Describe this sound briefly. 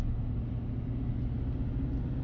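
Chevrolet Silverado Duramax diesel pickup heard from inside the cab at highway speed while flat-towing a Jeep: a steady engine drone with road rumble.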